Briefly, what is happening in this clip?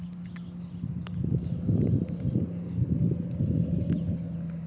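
Rough rumbling handling noise with a few sharp clicks and knocks as a hooked bluegill is worked out from under a rock and lifted out of the water.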